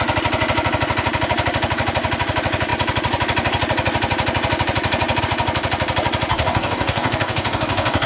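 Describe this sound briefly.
The small engine of a water pump running steadily with a rapid, even chugging, pumping water out of a fish pond.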